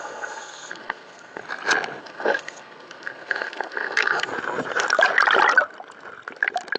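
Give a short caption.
Scuba diver breathing through a regulator underwater.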